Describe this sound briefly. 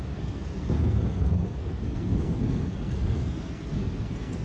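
Thunderstorm: rain falling steadily under long, low rolls of thunder.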